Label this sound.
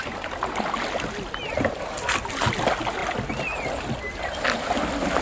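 rowboat oars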